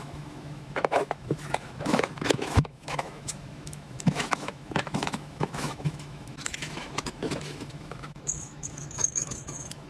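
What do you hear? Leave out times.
Twine being wrapped and tied around a cardboard mailer box: irregular rubs, scrapes and light taps of string and fingers on the cardboard.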